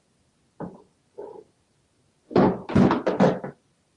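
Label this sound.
falling objects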